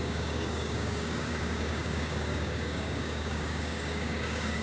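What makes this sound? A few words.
traffic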